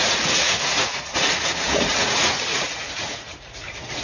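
Wrapping paper rustling and crinkling as it is pulled off a new pair of boots, loudest for the first couple of seconds and then dying away.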